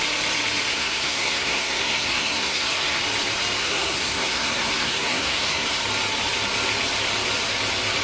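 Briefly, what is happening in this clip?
Band sawmill running, its blade cutting lengthwise through a large log: a steady machine whine over a constant hiss.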